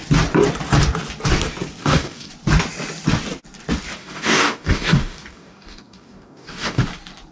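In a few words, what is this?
door hasp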